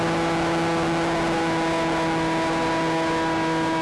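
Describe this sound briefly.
Electric motor and propeller of an FPV model plane heard from its onboard camera: a steady, loud whine over a rush of air.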